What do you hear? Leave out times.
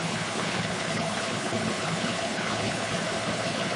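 Caterpillar D5G LGP crawler dozer's diesel engine running steadily as the machine spreads a layer of gravel drainage rock with its blade.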